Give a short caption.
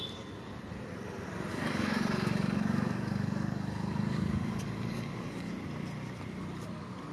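Street traffic: a motor vehicle passes close by.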